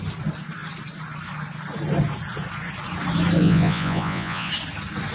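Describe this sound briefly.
Steady, high-pitched chorus of insects such as crickets.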